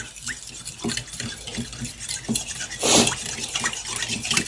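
Metal spoon stirring a thick soy and oyster sauce mixture in a ceramic bowl: wet sloshing with small clicks of the spoon against the bowl, and one louder stroke about three seconds in.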